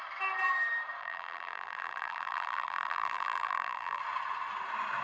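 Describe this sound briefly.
OO gauge model train running along the track: a steady rolling rumble and rattle of wheels and motor.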